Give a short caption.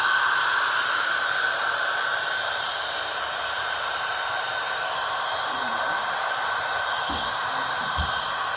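HO scale model freight train running past on the layout track.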